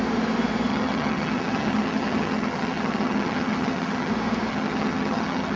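Steady low hum with an even hiss, like a running machine.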